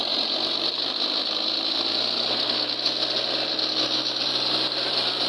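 Mahindra 275 DI tractor's three-cylinder diesel engine running hard and steady under heavy load, pulling a sand-laden trolley.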